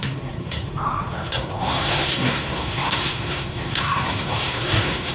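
Kitchen scissors snipping through crispy fried chicken fillet, a sharp snip about once a second. A steady hiss comes in about two seconds in.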